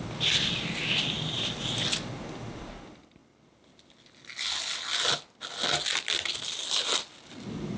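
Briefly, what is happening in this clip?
Plastic cling film crinkling and rustling as it is stretched and pressed over a glass bowl, in two bursts.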